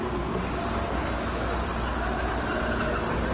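Steady mechanical hum and low rumble of a running escalator, over the general background noise of a mall.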